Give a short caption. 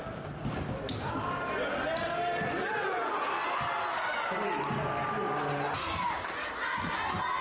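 Basketball game in a large gym: the ball bouncing on the hardwood court amid players' and spectators' voices, all echoing in the hall.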